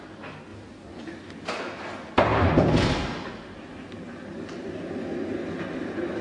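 A door bangs shut about two and a half seconds in, sudden and loud, with a short echo in a hard-walled corridor; a lighter knock comes just before it. After that a steady low hum sets in and grows.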